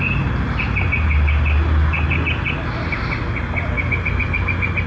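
A small bird chirping in short repeated notes, in groups of three or four, then a quicker run of chirps in the second half, over a low steady hum.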